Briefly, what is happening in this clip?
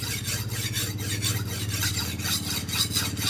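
Machete blade, forged from an old tractor disc plough, stroked rapidly back and forth on a whetstone: a dense, rhythmic scraping of steel on stone.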